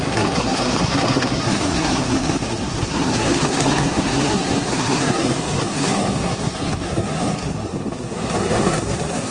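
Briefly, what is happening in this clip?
A preserved British Rail diesel locomotive working hard at the head of a moving passenger train, heard from an open coach window, with a loud steady mix of engine, wheel and rail noise.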